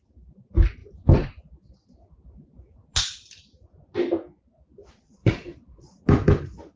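Cardboard product box being handled on a tabletop: a string of short, sharp taps and knocks, several in all, the loudest about two and a half seconds in.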